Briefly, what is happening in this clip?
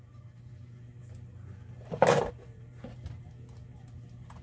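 Small hard tools and parts clattering on a wooden workbench while the drill is being worked on.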